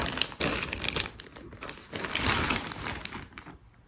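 Plastic bags crinkling and rustling as they are handled. There is a brief lull about halfway, and the sound stops just before the end.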